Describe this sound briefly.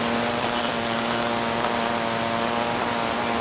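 Small reciprocating saw cutting through a plastic grille's mesh, running as a steady whine with a strong hiss.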